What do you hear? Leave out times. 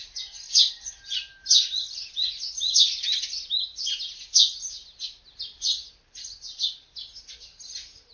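Small wild birds chirping and calling, with many short high notes overlapping and several runs of quick, evenly repeated notes.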